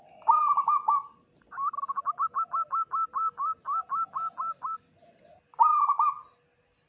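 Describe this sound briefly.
Zebra dove (perkutut) cooing.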